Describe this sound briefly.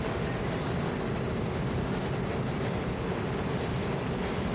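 Stainless-steel NYC subway train rolling past the platform: a steady rumble of wheels on rail.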